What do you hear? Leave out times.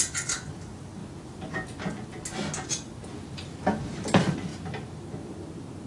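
Irregular light clicks and taps of small parts handled on a carpet-cleaning wand, as a screw is lined up and started by hand into the valve bracket.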